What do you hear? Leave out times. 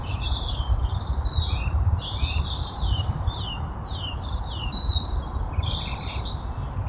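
Small garden birds chirping and twittering without pause: a dense, overlapping chatter of short high calls, over a low steady rumble.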